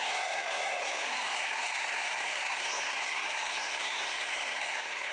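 Large arena audience applauding, with a few voices calling out, dying away near the end.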